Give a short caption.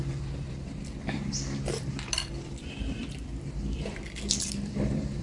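Close-up eating sounds: small irregular clicks and crackles of a boiled duck egg's shell being picked off by hand, with mouth sounds and light spoon taps, over a steady low hum.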